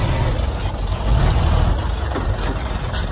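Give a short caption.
Diesel engine of heavy earthmoving machinery running steadily with a deep low drone.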